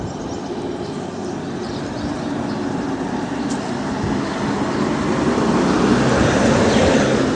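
Steady rumble of a passing vehicle, building slowly and loudest about six and a half seconds in, then easing off.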